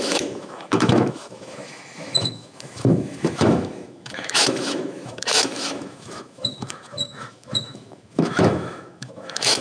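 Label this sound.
staple gun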